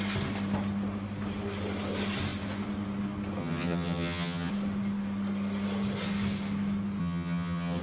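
Automatic weighing and packing machine (multihead weigher over a vertical bagger) running: a steady electric hum under a noisy, crackling hiss that comes in bursts about every two seconds as the machine cycles.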